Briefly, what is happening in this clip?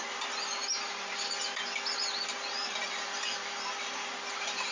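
Palm-fruit fritters deep-frying in a pan of oil with a light crackle.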